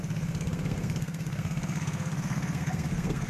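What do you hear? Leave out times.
Motorised outrigger boat (bangka) engine running steadily with a fast, even putter, towing a floating cottage.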